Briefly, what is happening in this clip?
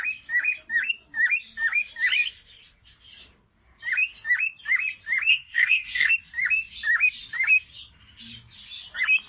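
Cockatiels whistling.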